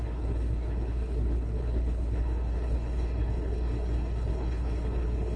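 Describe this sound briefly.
Steady low hum of background noise.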